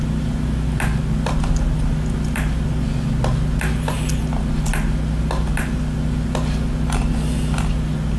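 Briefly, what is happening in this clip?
Irregular sharp clicks from a computer mouse and keyboard, about a dozen spread through the stretch, over a steady low hum.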